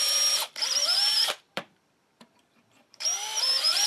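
DeWalt cordless drill with an eighth-inch bit boring into wood end grain, run in short bursts: a high whine that rises as it spins up, stops, starts again briefly, then after a pause of about a second and a half runs once more near the end. The bit is being run in and out of the hole to clear wood dust from its flutes.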